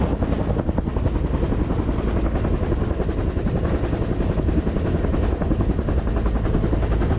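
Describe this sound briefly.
Bell UH-1 Huey helicopter in low-level flight, heard from inside its open-doored cabin: the rapid, steady beat of the two-bladed main rotor over a loud, even rush of engine and air noise.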